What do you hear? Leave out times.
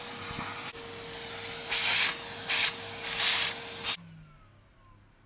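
Small handheld vacuum cleaner running with a steady whine as it is worked over a foam filter ring.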